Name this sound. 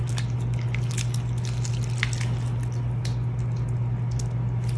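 slime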